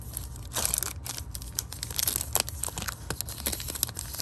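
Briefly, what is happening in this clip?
Foil wrapper of a Panini Prizm football card pack being torn open and crinkled.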